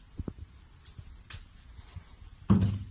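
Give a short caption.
Plastic toiletry bottles knocked over by a cat's paw.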